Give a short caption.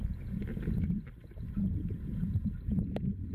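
Muffled, irregular underwater rumble and sloshing, as heard from a camera submerged in a swimming pool, with scattered small clicks and ticks.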